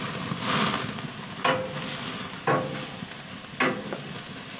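Center-cut pork chops sizzling as they sear on a very hot grill grate, with four sharp metallic clicks about a second apart as tongs handle the chops on the grate.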